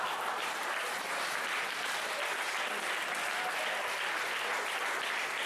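Audience applauding a roast joke's punchline: dense, loud clapping that swells just before and stays steady, easing only slightly.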